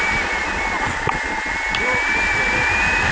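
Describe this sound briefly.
Wind rushing over the camera microphone in flight aboard a tandem paraglider.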